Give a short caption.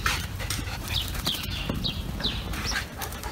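German spitz dog panting after running for its ball.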